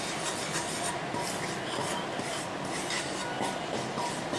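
Flat wooden spatula rubbing and scraping over the bottom of a nonstick kadai in irregular faint strokes, stirring ghee as it melts.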